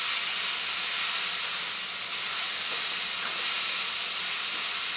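Sliced mushrooms and onions sizzling steadily in hot oil in a non-stick kadai as they sauté, stirred with a wooden spatula.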